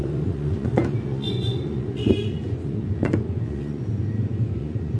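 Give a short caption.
A few light knocks as a long ruler and a flat metal pattern weight are set down and shifted on brown pattern paper, over a steady low background rumble.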